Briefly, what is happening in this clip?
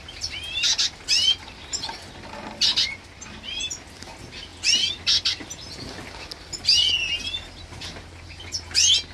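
Caged finches chirping.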